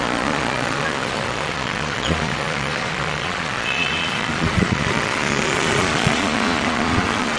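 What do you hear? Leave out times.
Steady road-traffic noise with a low engine hum, over the hiss of a shallow stream running among rocks.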